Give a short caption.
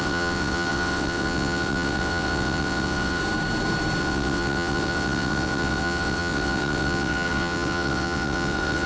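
Boeing 767-400's turbofan engines heard from inside the cabin on approach: a steady loud rush with a high whine on top.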